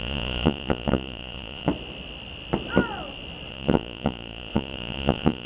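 Distant fireworks display: about a dozen sharp bangs and pops at irregular intervals, over a steady high-pitched whine.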